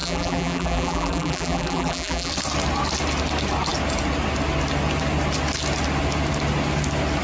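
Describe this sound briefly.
A Siamese cat's paws and claws pattering and clicking on a tiled floor as it spins chasing clear tape stuck to its tail, with scattered light taps.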